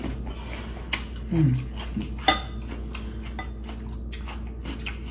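A spoon clinking and scraping against a dish of food, with a string of small sharp clicks; the loudest comes about two and a half seconds in. A brief hum of a voice sounds about one and a half seconds in.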